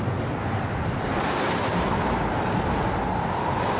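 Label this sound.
wind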